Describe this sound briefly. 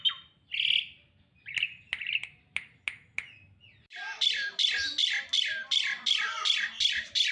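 Caged songbirds singing: separate phrases of chirps and whistles.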